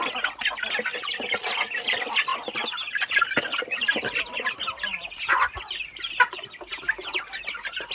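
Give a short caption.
A crowd of young chickens peeping and cheeping without pause, a dense high-pitched chorus.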